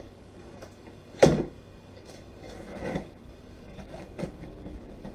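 Cardboard box being cut and pried open by hand: scattered scrapes and rustles of cardboard, with one sharp knock about a second in.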